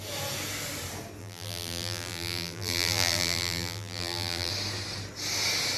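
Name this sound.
breathing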